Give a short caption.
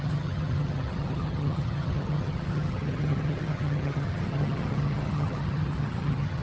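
Wind buffeting the microphone, an uneven low rumble that swells and drops, over a steady outdoor hiss.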